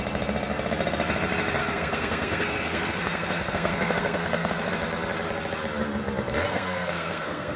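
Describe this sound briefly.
Yamaha Force 1 110cc two-stroke motorcycle engine running through a chrome standard-racing aftermarket exhaust.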